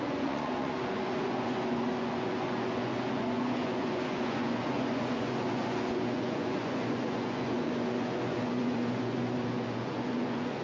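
Steady mechanical hum of a stationary passenger train's air-conditioning and power equipment, with a few steady low drone tones under an even whooshing noise.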